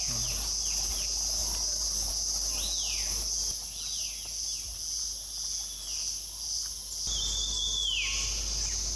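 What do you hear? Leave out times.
Cicadas calling in a continuous high shrill that pulses quickly and evenly.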